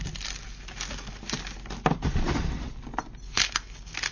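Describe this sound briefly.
Dyed gym chalk blocks crushed and crumbled between the fingers, giving irregular crunching and crackling over a soft powdery rustle.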